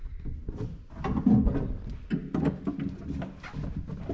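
A vinyl-topped, closed-cell foam floor mat being pressed and smoothed into a Hummer H1's floor pan by hand: repeated rubbing, scraping and tapping sounds with a heavier thump about one and a half seconds in. A low steady pitched sound runs through the second half.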